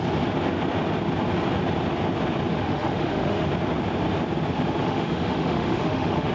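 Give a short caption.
A 300 kW waste oil burner preheating on gas.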